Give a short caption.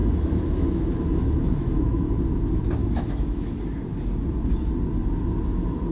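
Stadler Variobahn light-rail tram running, heard from inside the driver's cab: a steady low rumble from the wheels and running gear.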